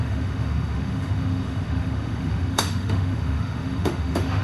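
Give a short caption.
A steady low rumble of kitchen equipment, with a few sharp clinks of stainless steel bowls being handled.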